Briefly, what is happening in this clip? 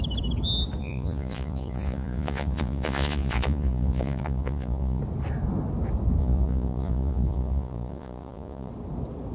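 Wind buffeting the microphone as a steady low rumble.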